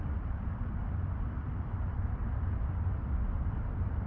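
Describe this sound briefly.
Steady low outdoor rumble with a fainter hiss above it, flickering constantly but with no distinct events.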